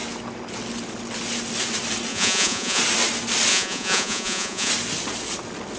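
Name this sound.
plastic bag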